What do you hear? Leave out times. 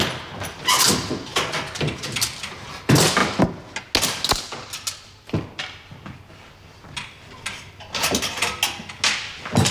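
Clothes being pulled out of a wardrobe and dumped on a bed: irregular knocks of wardrobe doors and clothes rustling.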